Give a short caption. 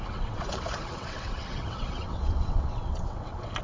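Water lapping and sloshing against a small fishing boat's hull under a steady low rumble, while a largemouth bass is reeled in and lifted to the boat.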